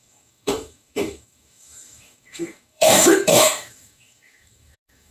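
A person coughing: two short coughs about a second in, a faint one, then two louder coughs in quick succession near the middle.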